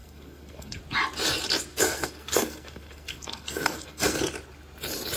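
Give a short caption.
Close-miked wet chewing, slurping and lip smacking of chewy lamb intestines in chili oil, coming in clusters of bites with quieter pauses between.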